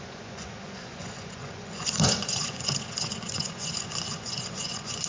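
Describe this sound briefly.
Newton's cradle set going.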